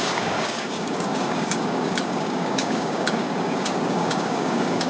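Steady roar inside the cabin of an Airbus A330 airliner in cruise flight, with scattered faint ticks.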